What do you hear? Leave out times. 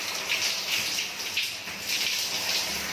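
Bathroom shower running, its spray falling steadily on a thin plastic raincoat and hood and splashing onto the floor: an even hiss of water.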